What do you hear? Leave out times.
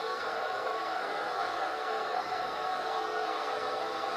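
Bulldozer's diesel engine running in a steady drone, with several held tones and no rises or falls in pitch.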